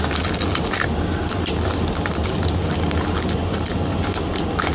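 A small plastic bead packet being handled and opened by fingers with long nails: soft crinkling with scattered small clicks and a couple of sharper ticks, as a ceramic bead is got out.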